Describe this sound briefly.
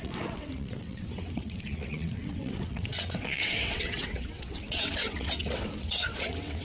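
A goat being milked by hand: short squirts of milk hitting a steel pot now and then, with goats bleating briefly here and there.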